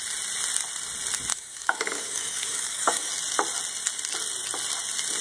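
Onion, potato and peas sizzling in oil in a nonstick pan while a wooden spatula stirs them. Short knocks and scrapes of the spatula against the pan come every half second or so over a steady sizzle.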